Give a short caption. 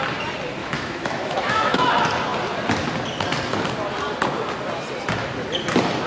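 Basketball bouncing on a hardwood gym floor, irregular knocks as it is dribbled and passed, over indistinct voices of players and spectators.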